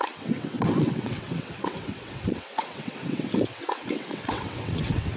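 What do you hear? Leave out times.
Tennis rally on a hard court: sharp pops of rackets striking the ball.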